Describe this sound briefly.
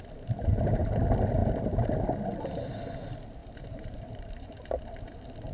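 Muffled underwater sound heard through an action camera's waterproof housing: a steady hum.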